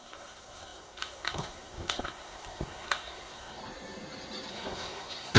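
Handling noise from a plastic Boomco Halo M6 toy blaster: a series of light plastic clicks and knocks, then a louder double knock about five and a half seconds in as the blaster is set down on a surface.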